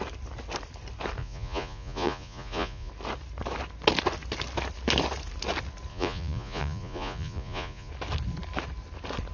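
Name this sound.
footsteps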